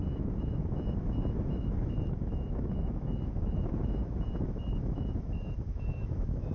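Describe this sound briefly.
Wind rushing over the microphone of a tandem paraglider in flight, swelling and easing, with a paragliding variometer's rapid high beeps sounding on and off; the beeping signals that the glider is climbing.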